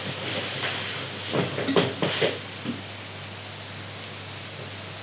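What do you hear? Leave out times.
Room tone.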